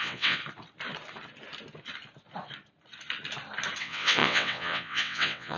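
Pug sniffing and snuffling hard with its nose in a wooden treat-puzzle toy, in quick irregular breaths. There is a sharp knock about four seconds in.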